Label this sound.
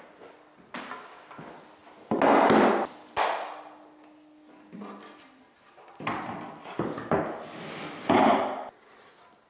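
wood knocks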